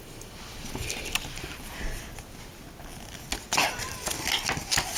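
A glossy paper pamphlet being handled and folded shut: soft faint rustling, then a quick run of sharp paper rustles and light taps in the last couple of seconds.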